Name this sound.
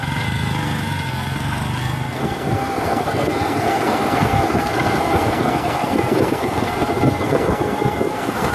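motorcycle engine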